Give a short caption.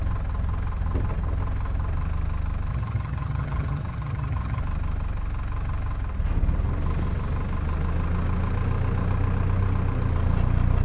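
Tractor engine running steadily while hauling manure.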